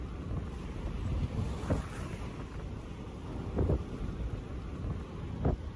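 Strong wind blowing across the microphone: a steady low rush, with harder gusts hitting it about every two seconds.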